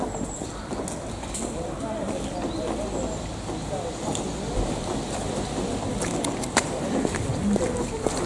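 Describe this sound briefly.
Street ambience of passers-by talking indistinctly.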